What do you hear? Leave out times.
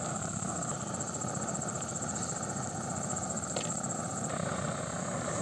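Blowtorch burning steadily under a frying pan, a constant rushing noise of the flame.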